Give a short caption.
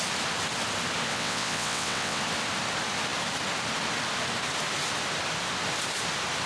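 Steady, even rushing hiss of forest ambience, like flowing water, with a few sharp snaps and clicks as sticks and fern fronds are handled by a small campfire.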